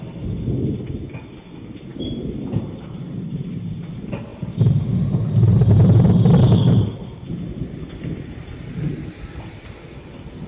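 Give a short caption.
Thunder rumbling in long rolls over steady rain.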